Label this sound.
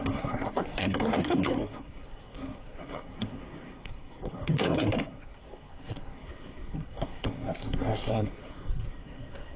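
fish splashing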